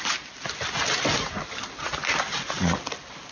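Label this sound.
plastic bag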